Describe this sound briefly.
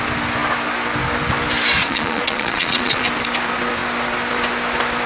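Pine slats being shifted and set into place against a wooden panel on a concrete floor.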